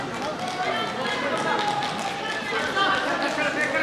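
Voices calling and shouting across a wrestling arena, several overlapping and louder in the second half, with a few short knocks of wrestlers' feet on the mat.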